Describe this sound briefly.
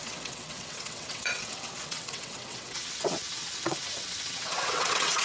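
Bacon sizzling in its own rendered fat in a frying pan, with a few light knocks.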